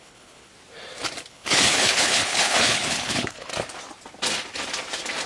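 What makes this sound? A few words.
moss rustling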